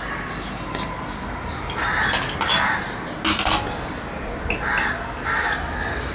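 Stainless steel dishes clinking as a small steel bowl is stacked onto a steel plate: two sharp metallic clinks, about two and a half and three and a half seconds in.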